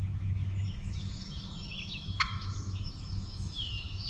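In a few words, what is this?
turkey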